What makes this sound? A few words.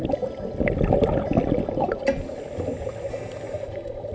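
water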